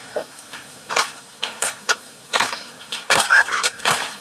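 Knife chopping pieces of pork on a chopping block: about six sharp strikes at uneven intervals.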